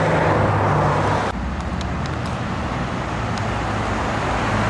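A steady engine hum stops abruptly about one and a half seconds in. It gives way to the continuous rush of road traffic along a town street, with a few faint light clicks.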